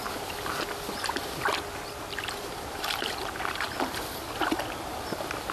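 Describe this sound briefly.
Puppies wading and paddling in shallow pond water: irregular small splashes and sloshes, with some rustling through the grass at the water's edge.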